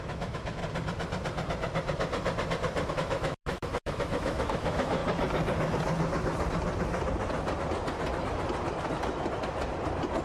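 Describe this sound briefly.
Narrow-gauge steam locomotive working hard past close by with rapid exhaust beats.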